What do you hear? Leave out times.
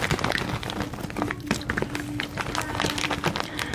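Hot Cheetos snack bag crinkling, with many quick irregular crackles close to the microphone.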